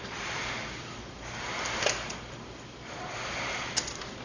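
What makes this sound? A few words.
wire strippers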